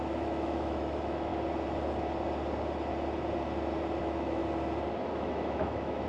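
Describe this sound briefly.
Hitachi excavator's diesel engine running steadily, heard from inside the cab, with a steady whine over the engine hum.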